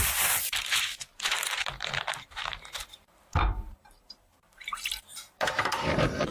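Close-miked kitchen handling sounds: dough scraped and tipped from a clear plastic tub onto the work surface, with light clicks and scuffs. A single sharp knock comes about three seconds in. Near the end, milk is poured into a frying pan over a block of butter with a steady splashing pour.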